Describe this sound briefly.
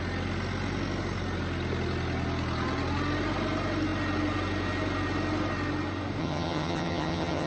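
Farmall Cub's small four-cylinder flathead engine running steadily as the tractor is driven at low speed.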